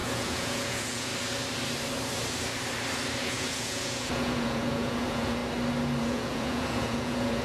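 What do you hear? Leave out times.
Stelron rotary assembly dial machine running.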